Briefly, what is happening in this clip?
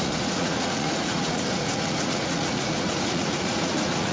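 Kaman K-MAX helicopter running on the ground with its turboshaft engine and intermeshing twin rotors turning at speed, a steady loud din of rotor chop and engine noise.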